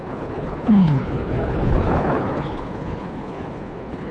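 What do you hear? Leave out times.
Surf washing and water lapping close to the microphone, with wind on the mic, swelling and easing.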